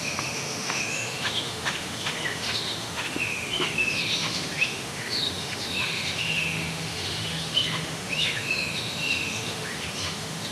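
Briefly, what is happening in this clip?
Birds singing.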